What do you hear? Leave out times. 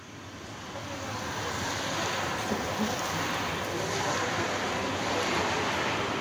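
Jet airliner engine noise across the airfield.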